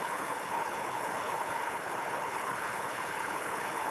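Handheld gas torch burning with a steady hiss as its flame heats the tip of a steel awl.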